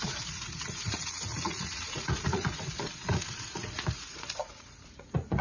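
Sliced mushrooms and scallions sizzling in hot oil in a nonstick frying pan while a wooden spatula stirs them, scraping and tapping against the pan. A few louder clatters come near the end.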